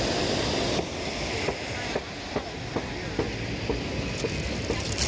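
Footsteps, about two a second, clicking over a steady outdoor background din.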